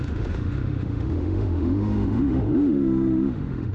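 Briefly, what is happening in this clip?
Four-stroke KTM SX-F motocross bike engine heard close up from a helmet camera, revving hard with its pitch repeatedly rising and falling as the throttle is worked through the gears.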